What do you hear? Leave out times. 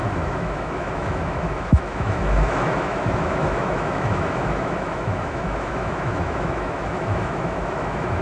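Torrential rain pounding on a car's roof and windshield, heard from inside the car as a steady rush, with the windshield wipers sweeping.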